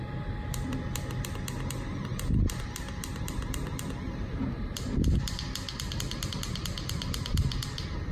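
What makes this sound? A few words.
stepper motor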